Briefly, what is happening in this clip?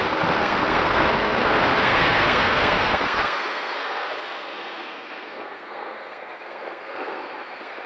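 Airflow rushing past the onboard camera of a Cularis electric glider as it glides with its propeller folded.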